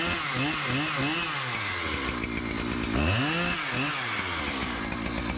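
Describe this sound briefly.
Petrol chainsaw cutting into the base of a sycamore trunk, the engine running throughout and rising and falling in pitch repeatedly as the throttle is worked through the cut.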